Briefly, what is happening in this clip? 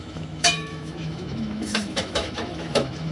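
Metal spoon and ladle clinking and scraping against a steel cooking pot and plates as food is dished out.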